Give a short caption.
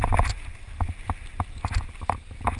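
Mountain bike rattling and knocking over a rocky trail at speed, with many sharp clicks and clatters, over a steady low rumble of wind on the camera's microphone.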